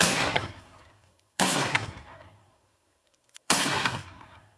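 Three shots from a short-barreled, cylinder-bore (no-choke) shotgun loaded with number 2 birdshot, the first two about a second and a half apart and the third two seconds later. Each is a sharp report that trails off over about a second.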